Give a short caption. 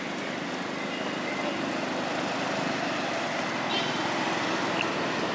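Steady outdoor background noise, like distant traffic.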